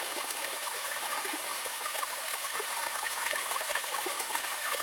成功里, Puli Township, Nantou County - stream
Small streams, In the middle of a small stream
Zoom H2n MS+ XY+Spatial audio